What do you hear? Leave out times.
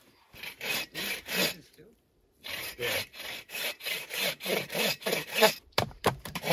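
Bow saw cutting through a dead wooden branch in quick back-and-forth strokes, with a sharp knock just as it starts and two short pauses in the strokes.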